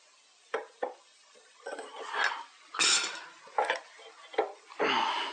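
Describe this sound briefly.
Hammer blows driving a drift through the eye of a forged axe head, metal on metal with a short ring after each strike.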